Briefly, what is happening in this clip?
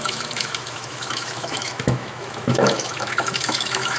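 Kitchen tap running into a sink as lettuce leaves are rinsed, with a few knocks from handling.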